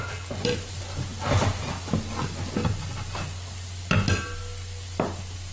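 Metal kitchen utensils clanking and knocking irregularly as a ladle is searched for. One loud clank about three and a half seconds in rings briefly. Under it are a steady low hum and the faint sizzle of chilli paste frying in a wok.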